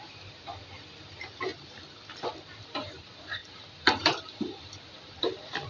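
Thick beef and lentil stew (mezbani daal) simmering in a pot, its bubbles popping in short, irregular plops, about one or two a second.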